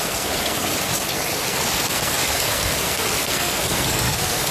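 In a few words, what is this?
rain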